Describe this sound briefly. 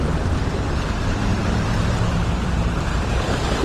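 Steady outdoor rush of wind and water along the shore, mixed with the low drone of passing traffic engines.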